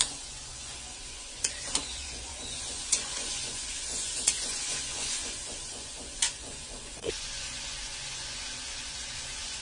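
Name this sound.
frying food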